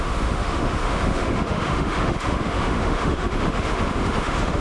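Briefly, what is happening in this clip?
Wind rushing over the bike-mounted camera's microphone, with a steady hum from knobby mountain-bike tyres rolling fast on tarmac.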